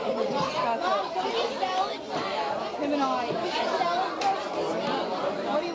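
Many people talking at once: the overlapping chatter of a busy restaurant dining room, with no single voice standing out.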